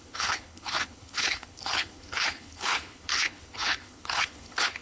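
Hand-twisted pepper mill grinding black peppercorns, a dry crunch at each twist, about two a second and very even.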